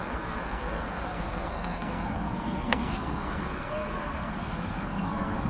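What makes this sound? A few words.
insects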